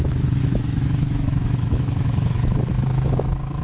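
Quad ATV engine running at a steady pitch, changing near the end, with a few light clicks over it.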